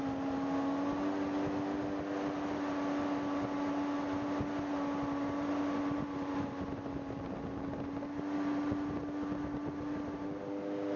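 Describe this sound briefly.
Jet ski engine running at a steady high pitch while underway.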